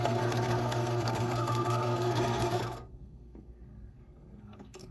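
Bernina sewing machine running steadily while top-stitching fleece, then stopping suddenly about three seconds in. A couple of faint clicks follow near the end.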